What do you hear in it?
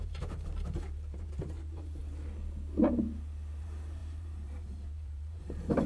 Sound effects > Animals
Cat-flap 1
Subject : A cat flap. it's in between two other doors/cat flaps the cats need to go though. Date YMD : 2025 September 04 Location : Gergueil 21410 Bourgogne-Franche-Comté Côte-d'Or France. Hardware : DJI Mic 3 TX. Onboard recorder "Original" / raw mode. Weather : Processing : Trimmed and normalised in Audacity.
omni, pet-door